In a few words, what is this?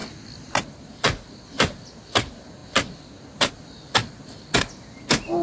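hoe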